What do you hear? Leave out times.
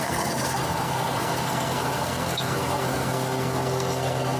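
Metal lathe running with a generator crankshaft spinning in its chuck, a steady hum. After a cut, sharp metallic clicks and taps as pliers and steel parts are handled on a concrete floor.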